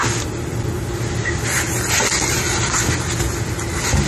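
A cat's paws and body rubbing and scratching on cardboard as it turns around inside a box: a few short scratchy rustles, then a soft thump near the end.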